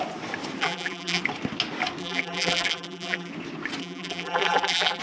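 Hand tool working loose the 10 mm bolts of an engine's thermostat housing: scattered sharp clicks and ticks. A quick run of several clicks comes about two and a half seconds in, and a noisier stretch of handling sound comes near the end.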